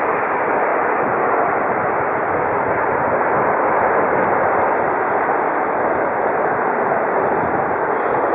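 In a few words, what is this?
jet engine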